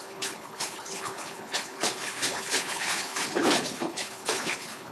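A baby slapping and splashing bathwater with its hands: a quick, irregular run of splashes, the biggest one about three and a half seconds in, dying away about four and a half seconds in.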